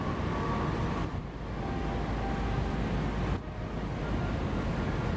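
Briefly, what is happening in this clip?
A large passenger ferry's engines and churning propeller wash, a loud steady rumble heard from the deck as the ship gets under way.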